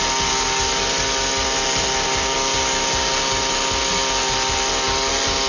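Small gasoline engine of a homemade engine-powered vacuum cleaner running steadily at speed on its first start, with a strong even hiss over the engine note. Near the end the engine's pitch falls as it winds down.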